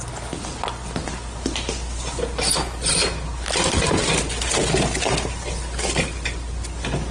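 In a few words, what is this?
pet carrier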